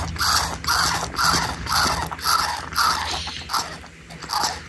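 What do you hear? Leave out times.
A capuchin monkey sucking milk from a baby bottle's nipple.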